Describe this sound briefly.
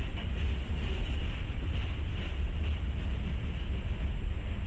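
Norfolk Southern ballast hopper cars rolling past close by: a loud, steady rumble of wheels on rail that runs on without a break.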